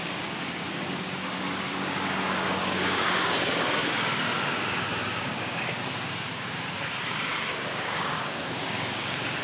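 Motor vehicle traffic noise: an engine running past, with a steady low hum that swells a little in the middle.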